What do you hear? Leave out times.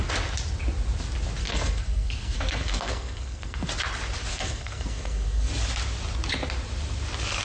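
Irregular light clicks and knocks, like footsteps and the handling of a newspaper.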